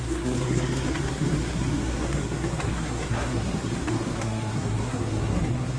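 BMW M6 Convertible's twin-turbo V8 idling steadily as the car rolls slowly by, with no revving.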